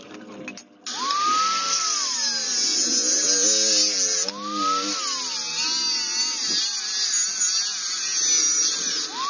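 Mini rotary grinder with a cutting bit starting up about a second in and cutting the pattern into a knife sheath. Its high whine rises and falls in pitch several times, with a short dip about halfway through.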